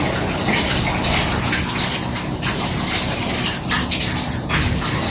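Water running faintly from a tap and splashing, as fresh water is drawn for a pet bird's water dish.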